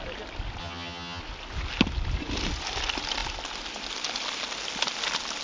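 Hot tempering oil (tadka) poured onto a large pot of khichdi, sizzling and crackling, with one sharp click about one and a half seconds in.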